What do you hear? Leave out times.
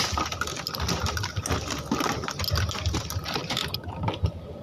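Footsteps on a bamboo-slat boardwalk.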